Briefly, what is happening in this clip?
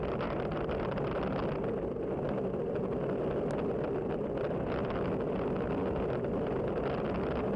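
Steady rush of wind and tyre noise on a camera mounted to a road bicycle riding along an asphalt road at speed, with wind buffeting the microphone.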